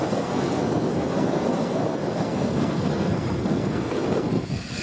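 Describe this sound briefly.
Twin model jet turbines of a Skymaster A-10 RC jet running at idle while it taxis: a rushing blast with a high whine that wavers slightly in pitch.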